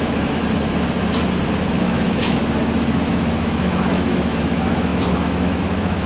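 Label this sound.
factory machinery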